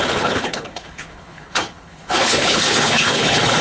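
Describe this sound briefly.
1980 Johnson 15 hp two-cylinder two-stroke outboard running.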